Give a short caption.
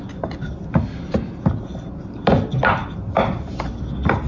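Wooden rolling pin rolling out a small piece of clay on a wooden board, with a series of sharp, irregular knocks as the pin comes down on the board.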